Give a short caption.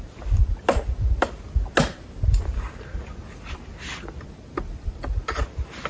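Sharp cracks of dry dead wood as a dead branch is broken up.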